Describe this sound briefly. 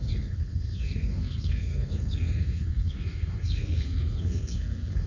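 Birds chirping and calling repeatedly over a steady high drone and a constant low rumble, in open countryside.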